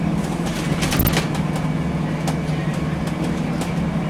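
Scania L94UB city bus's CNG engine running under way, a steady low drone heard inside the passenger cabin, with short interior rattles, the most prominent about a second in.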